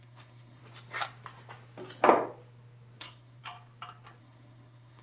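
Light clicks and taps of small metal objects being handled on a bare diesel engine block, with one louder clunk about two seconds in as a spool of solder is set down on the block's deck. A steady low hum runs underneath.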